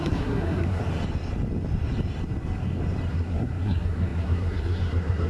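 Diesel locomotive engines in a rail yard giving a steady low rumble, a little stronger in the second half, with a few faint bird chirps over it.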